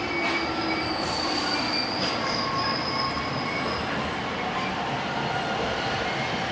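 Yamanote Line commuter train pulling into the station over a steady rumble. A thin, high squeal from the wheels and brakes starts about a second in and fades out about four seconds in.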